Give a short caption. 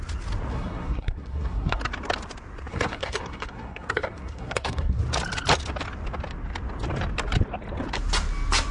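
Irregular clicks, clinks and knocks of small fixings and hand tools as rear light units are bolted onto a classic Mini's rear panel.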